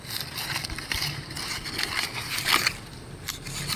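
Leafy guava branches rustling and crackling as they are handled and pushed through, with a few sharper cracks.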